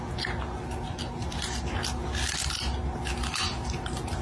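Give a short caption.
A small dog crunching a raw carrot: irregular crisp bites and chewing crunches, a few standing out sharply.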